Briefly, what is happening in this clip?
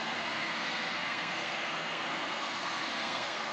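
Airbus A319's twin CFM56 turbofans running near idle as the airliner taxis, a steady jet whine and hiss.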